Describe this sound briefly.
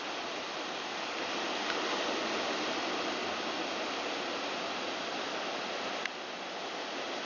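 Ocean surf breaking on a beach.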